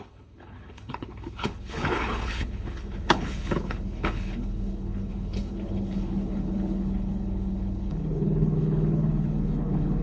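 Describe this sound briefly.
Several sharp clinks and knocks of kitchen things being handled on a counter.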